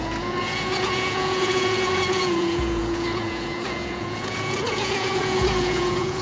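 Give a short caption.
Proboat Recoil 17-inch RC speedboat's brushless 2950Kv motor giving a steady high-pitched whine as the boat runs fast on the water. The pitch wavers briefly a few times.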